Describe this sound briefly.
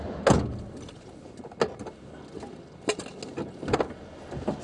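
Scattered clicks and knocks.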